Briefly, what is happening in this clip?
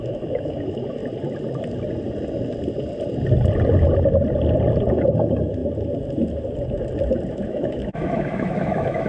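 Muffled underwater water noise heard through a dive camera's housing.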